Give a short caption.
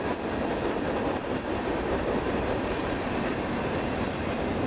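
Freight train cars (tank cars, hoppers and boxcars) rolling past on steel rails: a steady, unbroken noise of wheels running on the track.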